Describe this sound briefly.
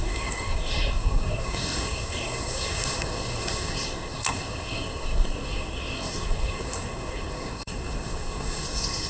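Outdoor lakeside ambience.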